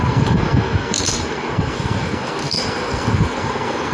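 Small wooden puzzle pieces being handled and fitted together by a child's hands: light clicks and scrapes, with two sharper taps about a second and just under three seconds in, over a low uneven rumble.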